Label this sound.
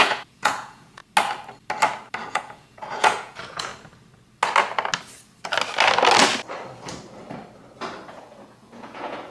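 handling noise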